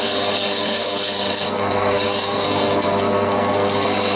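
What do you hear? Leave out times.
Milling machine running with its spindle turning an edge finder: a steady hum made of several even tones.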